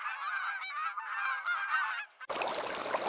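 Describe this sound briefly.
Separate animal clips.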